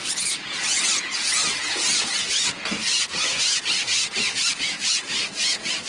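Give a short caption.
A carbon fishing pole being pushed out through the hands, hand over hand, to cup in groundbait.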